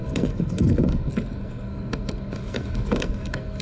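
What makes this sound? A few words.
kayak gear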